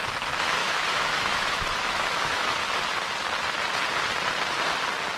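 Rain falling on the tent's fly, heard from inside the tent: a steady, even patter.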